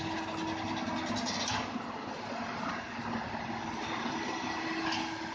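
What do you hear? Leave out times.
Komatsu PC200 excavator's six-cylinder diesel engine running steadily as the machine digs and swings.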